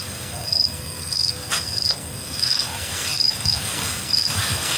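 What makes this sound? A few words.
cricket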